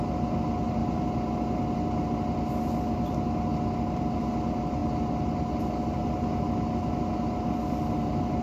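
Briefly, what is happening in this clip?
Irisbus Citelis 18 articulated bus idling at a standstill, its Iveco Cursor 8 inline-six diesel running steadily with a constant high tone over the engine hum.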